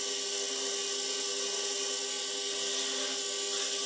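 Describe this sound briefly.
Wood lathe running while a hand-held turning tool cuts the spinning wooden spindle: a steady hiss of cutting over the motor's even hum, starting abruptly.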